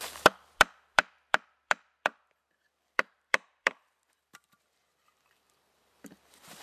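Sharp wood-on-wood knocks as round wooden legs are driven into auger-drilled holes in a log. Six strikes come about three a second, then after a short pause three more, and one faint tap follows.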